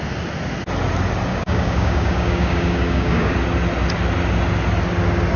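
Road traffic noise: a steady rush with a vehicle engine's low, even hum setting in about one and a half seconds in.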